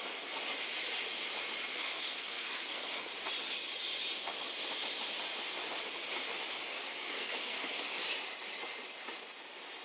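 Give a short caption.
Container freight train hauled by an EF210 electric locomotive passing at close range.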